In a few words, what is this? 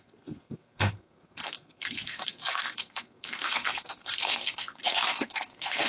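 foil wrapper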